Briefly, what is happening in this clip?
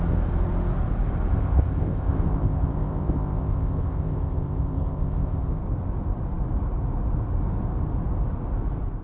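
Mercedes M119 5.0-litre V8, running on new distributor caps, heard from inside the SL500's cabin.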